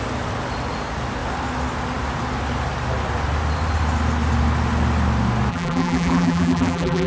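Rushing river water over rocks, with the low hum of a vehicle engine or road traffic underneath that grows louder about halfway through.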